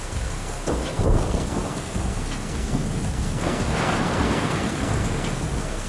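Gale-force storm wind blowing: a steady rushing noise with a deep rumble, swelling in gusts about a second in and again around four seconds.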